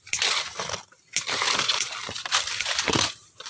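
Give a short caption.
Hand pruning shears snipping small durian twigs: about five sharp, irregularly spaced snips, with leaves and twigs rustling between the cuts.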